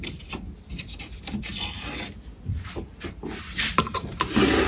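Pencil scratching marks onto a thin plastic template strip, in short faint strokes. Near the end there is a louder, longer scrape.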